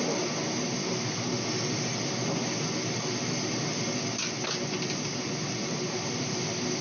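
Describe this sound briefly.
Steady running noise inside the cab of an NMBS AM62 electric multiple unit under way, a hum with several steady tones over the noise of wheels on rail.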